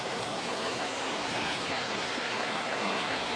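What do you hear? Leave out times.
River water rushing down a small rocky cascade into a pool, a steady, unbroken hiss.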